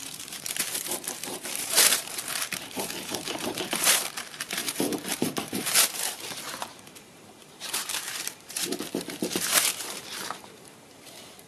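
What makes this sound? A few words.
metal foil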